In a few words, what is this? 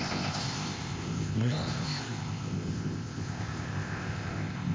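car engine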